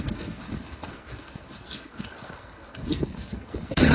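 Footsteps on hard paving: short, irregular clicks over a low rumble of wind on the microphone.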